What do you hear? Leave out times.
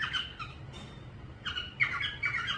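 Parrot chattering and squawking in rapid runs of short calls, broken by brief pauses.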